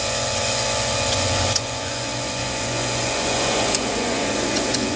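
A steady mechanical hum, with a few light clicks and some rustling of hands working among plastic intake parts in a pickup's engine bay.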